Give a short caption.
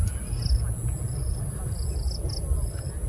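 Rural outdoor ambience of insects: short high chirps in irregular groups over a steady high-pitched whine, with a low rumble underneath.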